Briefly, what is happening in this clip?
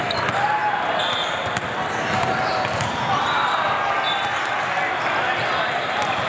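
Busy indoor volleyball hall: many voices talking and calling at once, echoing in the big room, with scattered sharp knocks of volleyballs being struck.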